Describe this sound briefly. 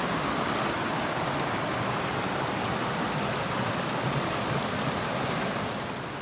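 Swollen river water rushing over rocks, a steady loud rush.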